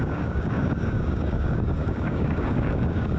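A motorcycle riding along at road speed: steady wind buffeting on the microphone over the running engine and road noise.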